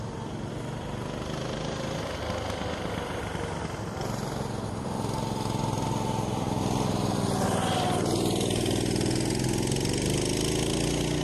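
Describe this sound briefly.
Coleman BT200X mini bike's 6.5 hp single-cylinder engine running under throttle as the bike rides around, with its throttle stop screw cut off.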